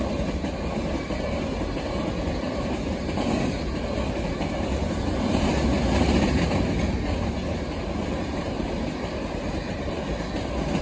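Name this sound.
freight train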